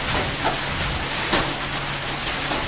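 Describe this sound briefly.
Steady background hiss with a low hum, broken by a few faint clicks.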